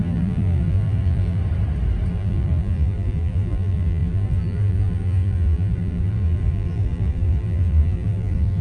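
Jet airliner cabin noise in flight: a loud, steady low rumble of engines and rushing air, heard from inside the cabin at a window seat.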